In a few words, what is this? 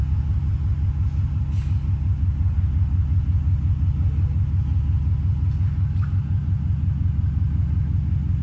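pickup truck engine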